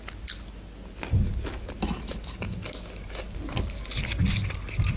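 A person biting into and chewing a breaded McDonald's chicken nugget dipped in sauce, with irregular soft chewing noises and small clicks.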